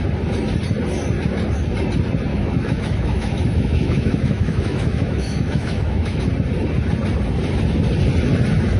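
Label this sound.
ambulance siren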